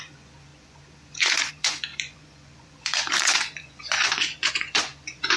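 Clear plastic packaging of a bag of disposable razors crinkling in short irregular bursts as it is handled.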